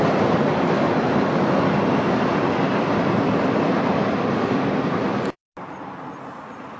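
Container freight train rolling across a girder railway bridge, a loud steady rumble of wheels on rail. It cuts off abruptly about five and a half seconds in, leaving a much quieter outdoor background.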